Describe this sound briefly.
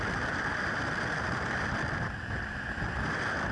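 Freefall wind rushing over a skydiving camera's microphone.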